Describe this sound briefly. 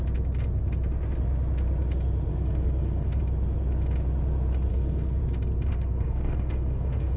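Steady low rumble of a moving bus heard from inside the cabin: engine and road noise with faint, scattered ticks and rattles.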